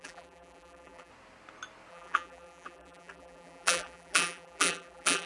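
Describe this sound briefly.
Hand-hammer blows on a glowing block of 4140 steel on an anvil, each with a short metallic ring.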